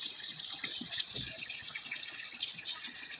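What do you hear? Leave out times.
Water trickling and splashing steadily into a fish pond from an inlet pipe.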